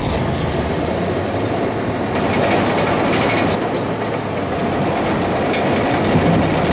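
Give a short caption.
Heavy demolition machinery running loudly with a dense, noisy rumble.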